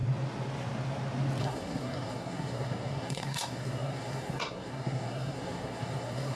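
Several sharp clicks or knocks of hard objects: a loud one at the very start, two close together about three and a half seconds in, and another a second later. Under them runs a steady low hum.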